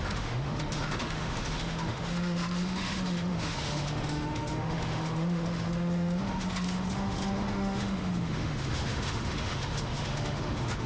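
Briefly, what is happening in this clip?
Proton Neo rally car heard from inside the cabin, its engine running hard at high revs on a gravel stage, with gravel and tyre noise underneath.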